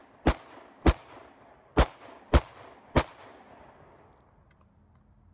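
Five 9mm shots from a Glock 19 Gen 4 pistol fired at a steady pace, a little over half a second to a second apart, each sharp report trailing an echo. A few faint clicks follow near the end.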